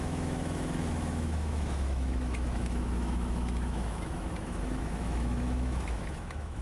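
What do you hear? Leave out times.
Fournier RF 5 motor glider's engine running at low power while the aircraft taxis, heard from inside the closed cockpit, its pitch shifting a little now and then.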